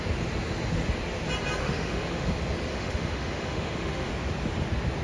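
Jet airliner on final approach heard from a distance as a steady rumble, mixed with wind on the microphone. A short high-pitched sound about one and a half seconds in.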